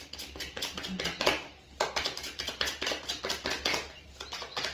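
A deck of oracle cards being shuffled by hand: a rapid, irregular run of soft card flicks and clicks with two brief lulls.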